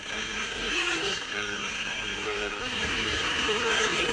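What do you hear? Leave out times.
Racing Piaggio SKR scooter's two-stroke engine on the track.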